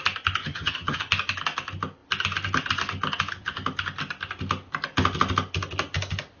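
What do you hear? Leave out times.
Typing on mechanical keyboards, Kailh Red switches against Cherry MX Brown switches: fast, continuous key clatter in two long runs.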